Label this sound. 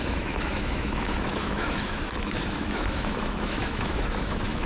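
wind noise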